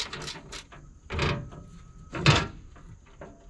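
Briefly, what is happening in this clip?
Hand tools and the excavator's sheet-metal belly pan being worked loose from underneath the machine: a few separate scrapes and knocks.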